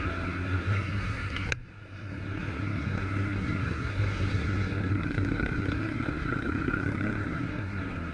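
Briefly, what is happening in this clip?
Sport ATV engine running on a dirt track, the throttle opening and easing off in swells, heard from a helmet-mounted camera.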